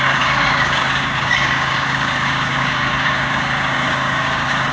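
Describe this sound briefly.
Small petrol engine of a portable rail sleeper-screw machine running steadily while rails are screwed down to the sleepers.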